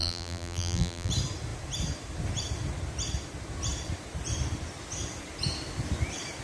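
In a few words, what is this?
bird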